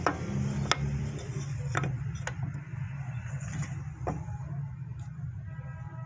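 Pieces of cut softwood handled and set down on a miter saw's metal table: several short, sharp taps and clacks, the loudest about half a second and half a second in, over a steady low hum.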